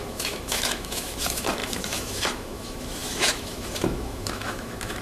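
Tarot cards being shuffled and handled by hand: a scattered run of soft card snaps and rustles, with a card tapped down on the table about four seconds in.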